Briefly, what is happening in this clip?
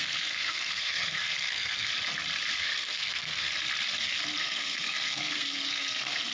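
Hot oil sizzling steadily around wrapped minced-pork rolls deep-frying in a wok.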